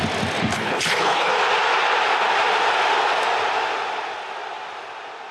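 A roar of noise in the intro, swelling about a second in and then fading away slowly.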